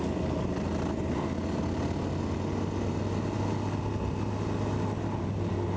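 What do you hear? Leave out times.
Motorcycle engine running under way, heard from the rider's own bike.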